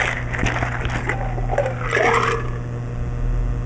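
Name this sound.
cocktail shaker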